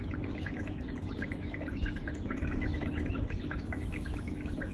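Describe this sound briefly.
Steady trickling and dripping of water from a small tabletop decorative fountain, with a few light clicks and knocks.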